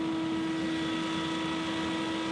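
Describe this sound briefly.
Gas-engine stand-on leaf blower running steadily, a loud even hum that holds one constant pitch.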